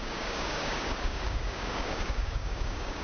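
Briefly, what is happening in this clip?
Mountain river rushing through a narrow rock gorge in whitewater rapids, a loud, steady rush of water, with gusts of wind buffeting the microphone.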